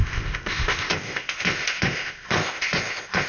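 Pistol fired in a rapid string of about eight shots, evenly spaced a little under half a second apart, starting about half a second in.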